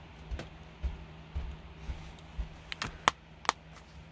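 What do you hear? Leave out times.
Plastic Blu-ray case being handled: a run of soft knocks and clicks.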